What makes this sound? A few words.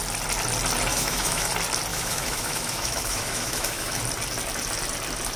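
simmering curry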